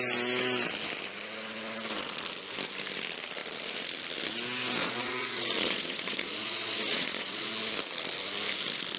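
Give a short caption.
Ryobi 24V cordless electric string trimmer running, its motor whine rising and falling over and over as the variable-speed trigger is squeezed and eased, with the spinning line hissing through grass.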